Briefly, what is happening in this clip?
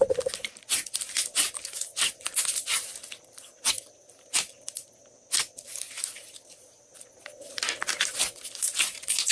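Glossy slime being stretched, folded and pressed by hand, giving bursts of sticky crackles and small pops as air pockets break and the slime pulls apart.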